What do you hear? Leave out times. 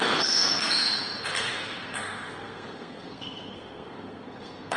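Table tennis ball being hit and bouncing.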